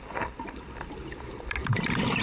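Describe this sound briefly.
Scuba diver breathing through a regulator underwater.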